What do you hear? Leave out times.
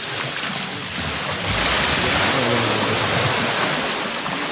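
Water splashing and sloshing in a plastic tub as a baby elephant rolls in it, spilling over the rim onto the floor.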